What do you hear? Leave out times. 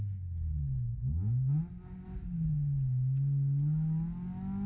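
Honda CRX Del Sol's D16Y8 1.6-litre SOHC VTEC four-cylinder engine and exhaust, heard from inside the cabin while driving through the gears. The engine note climbs and falls again and again, dropping sharply at the gear changes.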